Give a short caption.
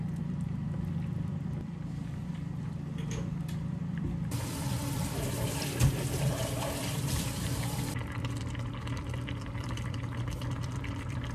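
Saury kimchi stew boiling and bubbling in a pan on a cooktop, over a steady low hum.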